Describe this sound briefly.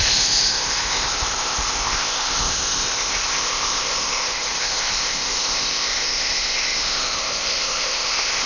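Plasma cutter torch on a CNC plasma table cutting thin stainless steel sheet.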